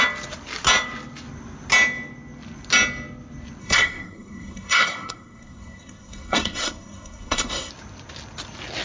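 Hammer striking metal six times, about once a second, each blow ringing briefly, followed by a few lighter knocks.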